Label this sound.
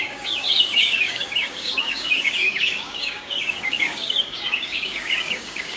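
songbird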